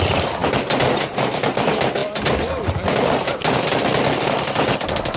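Airsoft guns firing rapid automatic bursts, a fast, uneven rattle of shots.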